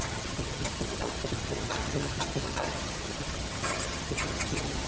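Marker pen writing on paper: a string of short, faint strokes, busiest near the end.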